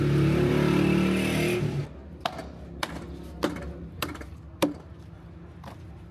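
A loud engine-like running sound cuts off about two seconds in. Then a cleaver chops through meat and rib bone on a wooden stump chopping block: five sharp strikes, roughly two a second.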